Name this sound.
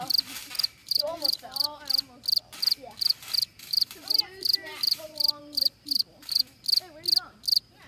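cricket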